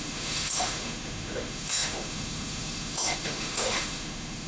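Flat metal spatula stirring potatoes and bottle-gourd stalks in a metal kadhai, with four sharp scrapes and knocks of the spatula against the pan, the loudest about one and a half seconds in. A low sizzle of the frying vegetables runs underneath.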